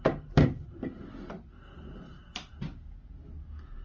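Handling knocks and clatters of a plastic WiFi extender and its power cord on a wooden table. There are a handful of sharp knocks, the two loudest in the first second and two more near the three-second mark.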